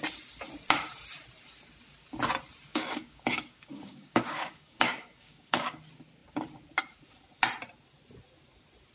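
Slotted steel spoon scraping and clinking against a metal pan while boiled potato cubes and peas are stirred: about a dozen irregular strokes that stop near the end.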